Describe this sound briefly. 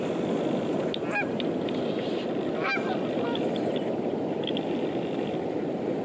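Geese honking a few times.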